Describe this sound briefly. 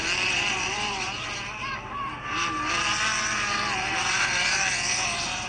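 Dirt-track midget race cars running on the track, several engines going at once, their pitch rising and falling as they power through the turns and pass.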